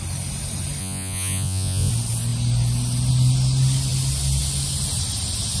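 A steady low rumble with the hiss of water spray from lawn sprinklers watering the grass. The hiss grows stronger near the end.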